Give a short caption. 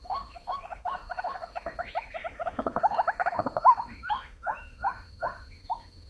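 White-breasted waterhen calling.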